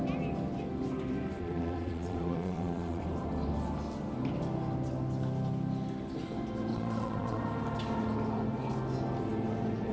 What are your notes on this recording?
Der Klang einer Messe in einer Seitenkalpelle, Schritte und Flüstern der Besucher | Sound of celebrating a mass, steps and whispers of visitors